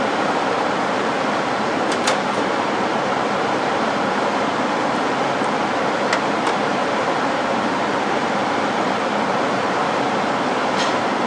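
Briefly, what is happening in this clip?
Steady rushing airflow from a ventilated lab hood's blower fan.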